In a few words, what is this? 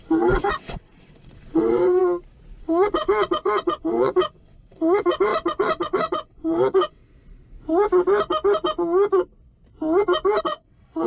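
goose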